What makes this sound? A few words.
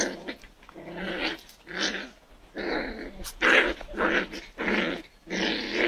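dog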